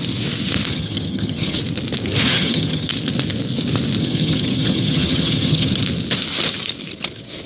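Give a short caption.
Brush-pile fire burning, crackling steadily with many small sharp pops through most of the clip.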